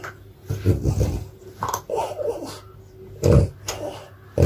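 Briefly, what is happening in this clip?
French bulldog snorting and grumbling in short irregular bursts.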